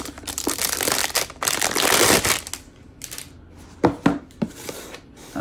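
Clear plastic wrap crinkling and tearing as it is pulled off a small cardboard gift box, loudest about two seconds in and stopping before the halfway mark. Two sharp knocks follow a little after four seconds.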